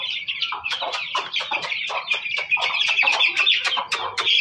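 A brood of chicks peeping rapidly and without a break, with a hen's short, lower clucks among the peeps; the peeping is loudest near the end.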